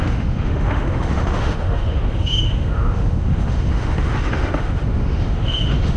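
Downhill mountain bike ridden fast down a forest dirt trail, heard from a camera on the rider or bike: a steady low rumble of wind buffeting the microphone and tyres on loose dirt, with rattling clicks from the bike over roots. Two short high squeaks come about two seconds in and again about five seconds in.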